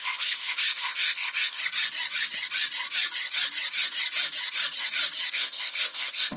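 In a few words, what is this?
file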